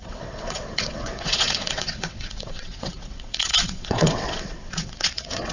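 Foil wrapper of a Panini Rookie Anthology hockey card pack faintly crinkling and tearing as it is pulled open by gloved fingers, with a few sharper crackles about three and a half seconds in.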